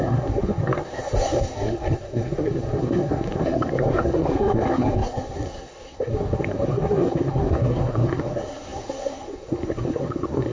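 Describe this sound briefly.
Scuba diver breathing through a regulator, heard underwater.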